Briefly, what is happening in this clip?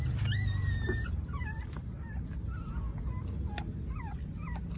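Dog whimpering: a string of short, high whines that rise and fall.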